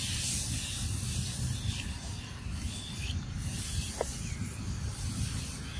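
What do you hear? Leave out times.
A young monkey eating a ripe mango: soft, wet sucking and chewing noises at the fruit over a steady background hiss.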